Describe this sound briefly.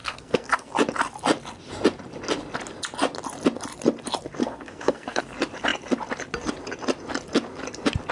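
Close-miked eating sounds: continuous chewing of mala tang and crispy fried guobaorou, a dense run of wet mouth clicks and crunches.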